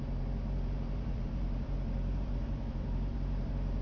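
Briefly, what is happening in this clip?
Steady low machine hum at a diesel pump while a plastic jerry can is filled from the nozzle.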